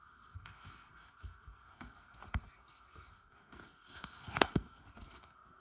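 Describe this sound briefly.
Typing on a mechanical keyboard: runs of key clicks in bursts with short pauses.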